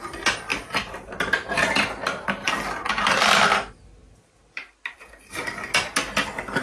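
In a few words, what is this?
marble run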